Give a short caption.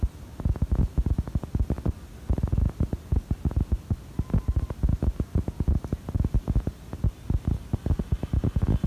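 Race car engine running as the car laps the oval, heard across the track as a low, uneven throbbing rumble.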